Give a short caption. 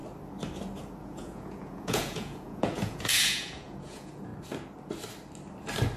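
Hard plastic parts of a Dyson DC58 handheld vacuum and its crevice tool clicking and knocking as they are handled and fitted together: a few scattered clicks.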